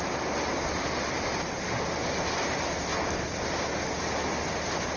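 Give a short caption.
Heavy hurricane rain driven by wind, a steady loud rushing hiss of rain pelting a flooded road.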